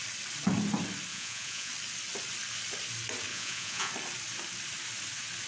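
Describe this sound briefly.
Chicken and liver sizzling in hot oil in a large aluminium pot as strips of red bell pepper and carrot are tipped in.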